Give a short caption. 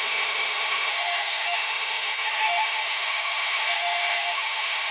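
Vertical milling machine running an end mill through a brass bar held in a vise: a few handling clicks.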